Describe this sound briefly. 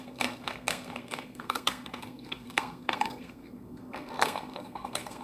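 Miniature poodle eating dry kibble from a stainless steel bowl.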